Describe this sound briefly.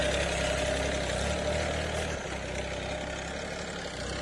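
Farm tractor's diesel engine running steadily under work.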